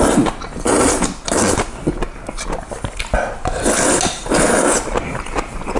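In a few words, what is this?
eating noodles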